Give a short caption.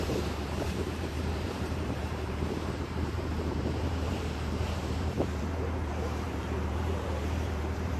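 Passenger boat's engine running with a steady low hum, over the rush of water along the hull and wind on the microphone.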